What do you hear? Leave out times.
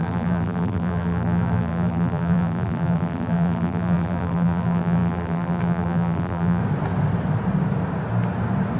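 Steady low vehicle rumble.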